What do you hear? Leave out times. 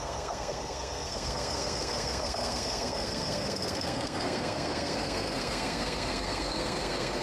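Two Class 20 diesel locomotives running past together, their English Electric eight-cylinder engines running steadily with a high whistle that slides slowly down in pitch.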